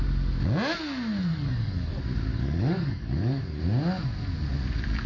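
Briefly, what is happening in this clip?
Kawasaki ZX-7R's inline-four engine, fitted with an aftermarket Vampire exhaust, being revved hard over and over in quick rises and falls.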